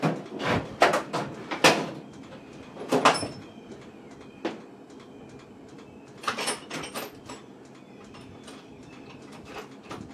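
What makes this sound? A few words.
objects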